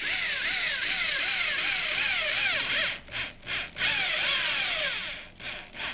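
Power drill running a countersink bit into aluminum deck sheeting, its pitch swooping up and down a few times a second as the bit cuts. It stops and starts in short spurts near the end.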